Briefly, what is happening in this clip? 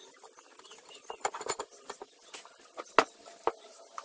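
Steel spokes clicking and clinking against a chrome motorcycle wheel rim and hub as they are threaded through the hub flange holes, in irregular light taps with a couple of sharper clicks.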